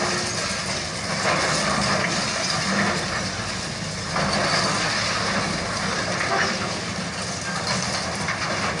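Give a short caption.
Sumitomo hydraulic excavator's diesel engine running steadily under load while its bucket breaks and drags reinforced-concrete rubble.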